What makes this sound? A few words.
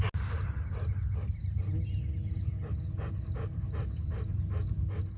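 dog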